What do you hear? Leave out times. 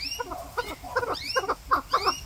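Chukar partridges calling: bouts of rapid, repeated clucking chuck notes.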